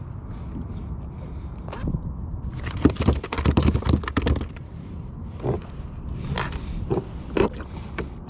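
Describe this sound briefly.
Scrapes, knocks and clicks of hands unhooking a porgy and handling the fish and its jig against a plastic fishing kayak, over a steady low rumble of wind and water.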